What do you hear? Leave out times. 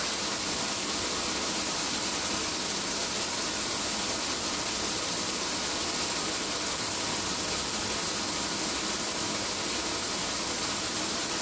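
A steady, even hiss that does not change throughout.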